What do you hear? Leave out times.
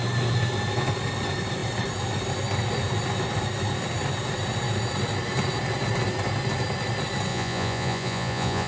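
Capresso stainless-steel conical burr coffee grinder running on its coarsest setting, grinding whole beans with a steady grinding noise and a high motor whine.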